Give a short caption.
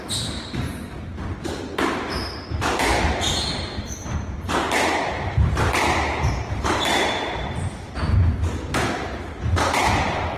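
A squash rally.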